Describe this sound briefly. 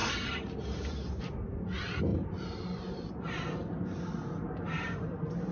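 A man breathing hard after a set of dumbbell clean and presses.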